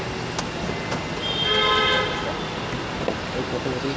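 Street noise with a car horn sounding once for about a second near the middle, and a few sharp clicks, the loudest about three seconds in.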